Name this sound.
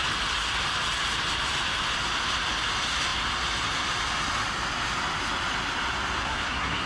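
firework fountain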